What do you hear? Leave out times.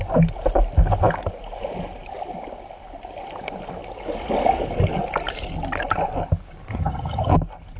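Muffled underwater sound of a snorkeler swimming, picked up by a submerged camera: water rushing and bubbling, with irregular low thumps and swishes as fins kick and water pushes against the camera.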